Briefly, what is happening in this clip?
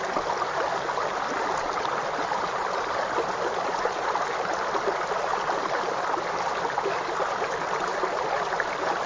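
Flowing river water, a steady rush with no pauses or changes.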